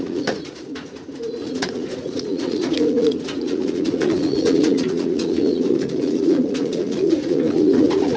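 Many domestic pigeons cooing at once, a continuous overlapping low warble, with a few sharp clicks over it.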